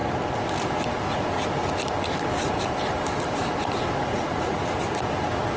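Knife blade shaving wood: faint, irregular scraping strokes and small ticks.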